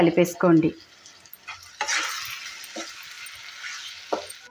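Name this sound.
frying food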